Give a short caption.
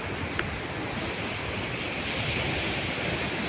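Small waves washing up a flat sandy beach.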